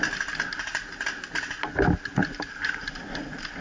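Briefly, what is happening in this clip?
Paintball markers firing: sharp pops scattered throughout.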